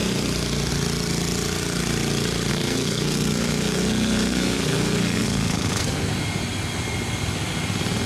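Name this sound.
boat engine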